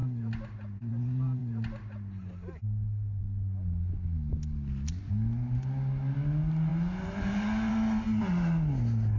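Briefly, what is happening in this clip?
Ford Puma's engine revving hard, rising and falling again and again, as the car slides around on loose dirt, with tyre and dirt noise underneath.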